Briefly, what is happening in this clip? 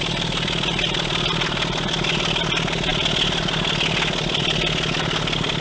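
Class 25 diesel locomotive's six-cylinder Sulzer engine working hard as it hauls the train, a steady pulsing throb heard from a carriage window behind it, growing a little louder over the stretch.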